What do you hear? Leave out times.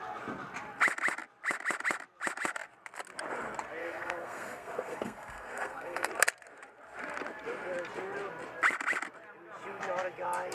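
Airsoft guns firing in short clusters of sharp clicks.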